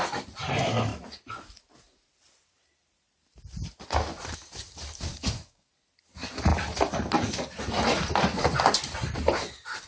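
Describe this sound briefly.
A small dog playing, growling and scuffling close to the microphone against bedding.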